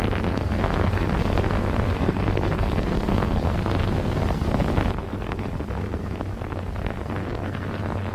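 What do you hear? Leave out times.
A drone's motors and propellers running in flight, heard from the camera mounted on it: a steady low hum mixed with a rush of air.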